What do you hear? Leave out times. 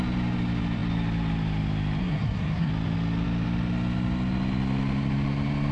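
Motorcycle engine running steadily under way, heard from on board over a low rush of wind noise.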